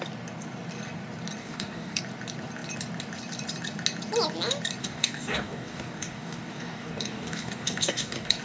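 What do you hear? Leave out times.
A metal spoon stirring a thick glue-and-cornstarch slime mixture in a ceramic bowl, with irregular light clinks and scrapes against the bowl, alongside a spatula stirring in a plastic tub.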